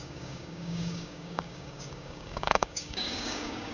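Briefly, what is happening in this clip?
Hands pressing and working a ball of soft paratha dough in a flour-dusted plate.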